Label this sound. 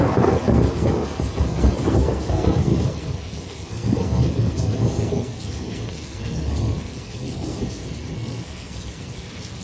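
thunder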